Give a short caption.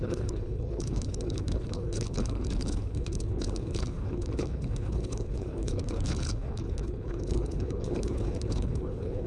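Wind rushing over the microphone of a handlebar-mounted camera on a road bike riding at speed, with the tyres hissing on coarse asphalt. Frequent small rattles and clicks from the bike and mount jolting over the rough surface.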